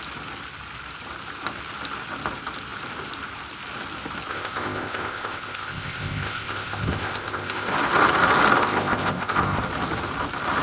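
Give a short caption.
Heavy rain falling steadily during a thunderstorm, with low rumbles of thunder.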